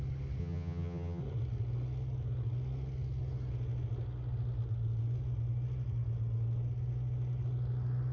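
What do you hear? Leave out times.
Snowmobile engine running steadily while towing a snow tube.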